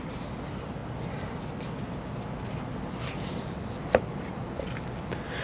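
Fingers pressing and rubbing a self-adhesive foam seal strip down onto a soft-top's lower header, making faint rubbing and light ticks, with one small sharper click about three and a half seconds in.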